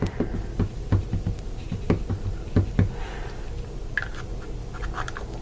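Soft, repeated tapping of an ink pad dabbed onto a rubber stamp mounted on a clear acrylic block, about three light taps a second, with fainter scattered clicks in the last couple of seconds.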